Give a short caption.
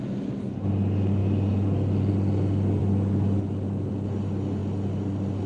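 Cabin drone of an ATR 42 turboprop in cruise.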